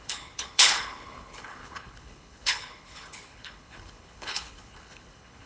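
Small plastic 3D-printed test models being set down on the metal wire shelf of a heating oven: about half a dozen sharp, irregular clicks and knocks, the loudest a little over half a second in.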